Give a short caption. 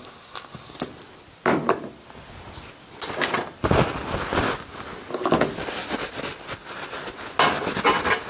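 Scattered clinks and knocks of forged steel hooks handled on a steel bench top as hot paste wax is brushed onto them and wiped off with a rag, with short bouts of rubbing and scraping.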